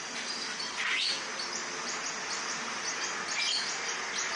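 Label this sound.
thrush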